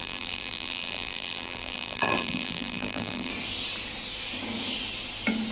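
Milk and grated bottle gourd sizzling in a hot metal pan, a steady hiss, while a wooden spatula stirs them. A sharp knock of the spatula against the pan comes about two seconds in, and a lighter one near the end.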